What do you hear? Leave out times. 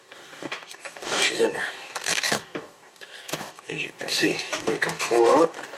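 Handling noise: scattered light clicks, scrapes and knocks of wires and a bench power supply's sheet-metal chassis as the wires are pushed through the grommet hole in its back panel.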